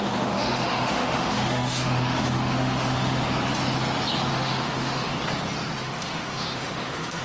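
A motor vehicle engine running nearby, a steady low hum that fades over the last few seconds. Light clicks of wire spokes being handled against the rim and hub are heard along with it.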